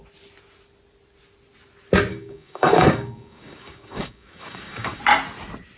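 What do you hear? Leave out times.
Scattered clicks, knocks and light rattles of hand work with a throttle cable and tools on a small tracked dumper.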